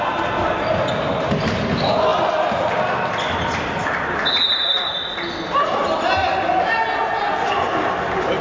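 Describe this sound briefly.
A handball bouncing and slapping on a sports-hall court during play, with players and spectators shouting in the echoing hall.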